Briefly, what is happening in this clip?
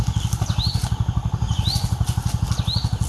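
A motor running steadily with an even low thudding.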